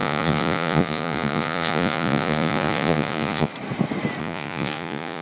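Cabin noise of a Renault Twizy electric quadricycle on the move: steady road and wind noise with a faint whine from its electric motor that slowly shifts in pitch. The noise drops somewhat about three seconds in.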